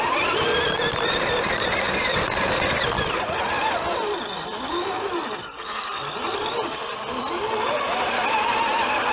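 Electric motor and gear whine of a radio-controlled off-road model truck, rising and falling in pitch with the throttle. A few sharp clicks and knocks come between about a half and three and a half seconds in as it drives over ice and slush.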